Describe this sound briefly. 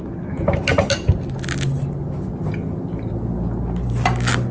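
Metal spoon clinking and scraping against a ceramic bowl of oatmeal.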